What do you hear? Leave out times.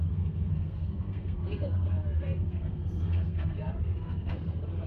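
Tram running, heard from inside the car.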